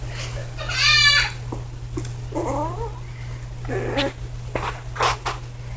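Young Labradoodle/Goldendoodle cross puppies whimpering. There is a high, falling squeal about half a second in, and lower, wavering whines near the middle and around three and a half seconds in, over a steady low hum.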